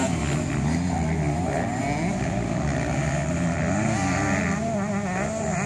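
Several motocross bikes' engines revving hard and easing off as they race around a dirt track, their pitches rising and falling over one another with no break.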